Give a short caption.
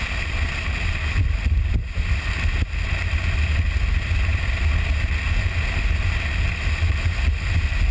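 Toyota Tacoma pickup driving fast down a dirt trail, heard from a camera mounted outside the truck: a steady, loud low rumble of wind and road noise with the engine running underneath.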